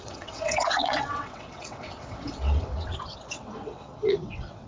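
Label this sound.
water tap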